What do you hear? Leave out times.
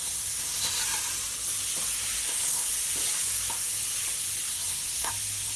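Onion masala and freshly added chopped tomatoes sizzling in oil in an aluminium pressure cooker pan, stirred with a spoon that scrapes and knocks against the pot.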